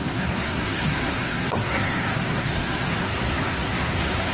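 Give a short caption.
Steady, even background hiss.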